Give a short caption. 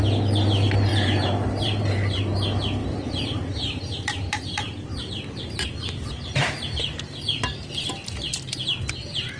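Chickens clucking in the background throughout.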